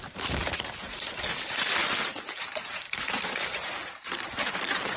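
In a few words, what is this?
rustling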